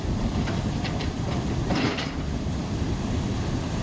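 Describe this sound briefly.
Marine diesel engines running with a steady, loud, low rumble as a tug works a departing cargo ship.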